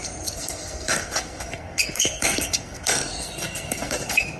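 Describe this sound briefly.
Paddles striking a plastic pickleball back and forth in a fast rally: sharp pops at irregular intervals.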